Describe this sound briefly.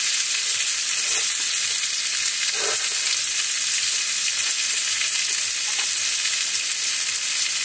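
Skewered chicken thigh pieces sizzling on a small grill plate over a portable gas burner: a steady frying hiss with a few faint pops.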